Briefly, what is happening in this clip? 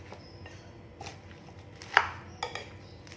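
Metal spoon stirring shredded vegetables and fritter batter in a glass bowl, clinking irregularly against the glass, with a few clinks louder than the rest.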